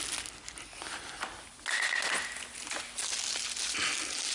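Rustling and light clicks from a pressure washer's power cord being handled, with a louder burst of rustling about two seconds in.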